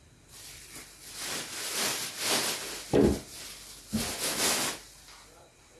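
Plastic bag rustling and crinkling in bursts as sheets of flatbread are pulled out of it, with a thump about three seconds in and a smaller one about a second later.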